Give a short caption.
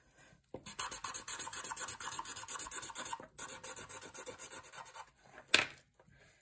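Felt-tip permanent marker scratching rapidly back and forth on paper as areas are coloured in, in stretches of strokes broken by short pauses.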